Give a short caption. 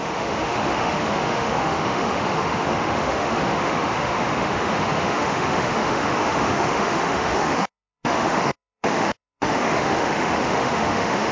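Waterfall rushing over rocks: a steady, even roar of falling white water.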